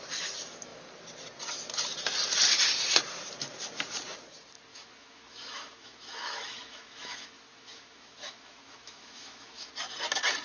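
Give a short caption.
Paper trimmer's sliding cutter rasping along cardstock in several strokes.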